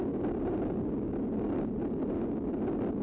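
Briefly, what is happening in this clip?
Loud, steady wind rush on the microphone of a camera riding on a moving road bicycle.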